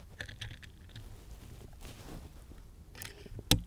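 Small mechanical clicks from an FX Panthera .22 PCP air rifle's action being worked to load a round, with a sharper, louder click near the end.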